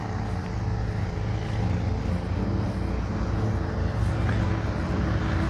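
Road traffic: a steady low engine and tyre hum from passing vehicles, swelling slightly about one and a half seconds in.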